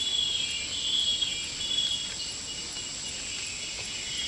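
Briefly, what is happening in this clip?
Rainforest insect chorus.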